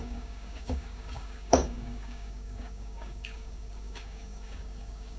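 Metal fork clicking against a glass salad bowl as salad is picked up, a few sharp clinks with the loudest a little under two seconds in.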